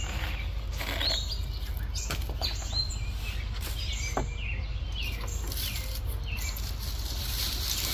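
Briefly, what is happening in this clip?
Dried poppy stalks and seed heads rustling as they are handled.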